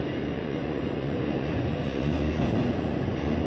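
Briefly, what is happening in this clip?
Metro train pulling away from the station and accelerating, heard from inside the carriage: the traction motor whine rises in pitch while the wheel and running noise steadily grows louder.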